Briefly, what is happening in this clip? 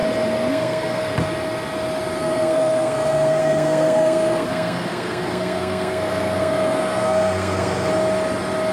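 Upright vacuum cleaner running with a steady motor whine over a constant rush of airflow.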